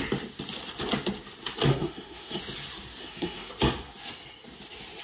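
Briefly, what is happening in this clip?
Knife slitting the packing tape on a cardboard shipping box and the flaps being pulled open: scraping and rustling of cardboard, with several sharp knocks.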